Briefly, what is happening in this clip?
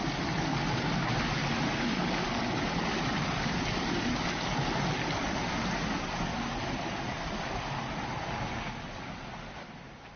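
Water from a wall fountain's spout waterfalls falling in sheets and splashing into a shallow collecting trough, a steady rushing splash.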